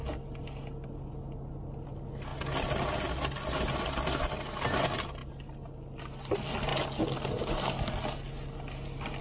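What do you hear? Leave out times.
Food bags and containers rustling, crinkling and knocking as they are packed by hand into a backpack, in irregular bursts with scrapes and clicks, over a steady low hum.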